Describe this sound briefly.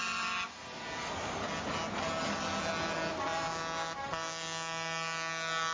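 Multi-tone truck air horns sounding a chord almost without pause as trucks in a convoy drive past, with a few brief breaks.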